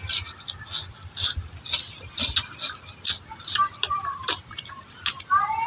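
Coarse salt crumbled and rubbed between fingertips: faint crisp crunches about twice a second, then a few sharper clicks. A short call sounds near the end.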